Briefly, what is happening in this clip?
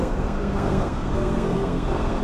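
A KTM 200 Duke's single-cylinder four-stroke engine, breathing through an aftermarket side-mount exhaust, is very loud. Its revs climb and drop back again and again as the bike accelerates and shifts.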